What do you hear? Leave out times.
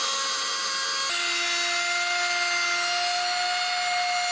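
DCA electric router running at full speed and cutting along the edge of a wooden board.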